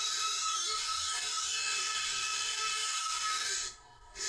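Small electric geared motor in a radio-controlled 1/16 Cat compactor model, running with a loud, steady whine. It winds down and stops near the end, then starts up again.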